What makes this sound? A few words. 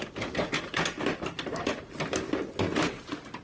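computer parts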